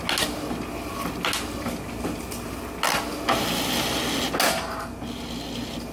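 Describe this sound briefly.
Canon inkjet printer printing a sheet of stickers.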